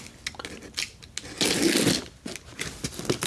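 Cardboard shipping box being opened by hand: packing tape tearing and cardboard scraping and rustling in irregular strokes, with two louder rips, one about one and a half seconds in and one near the end.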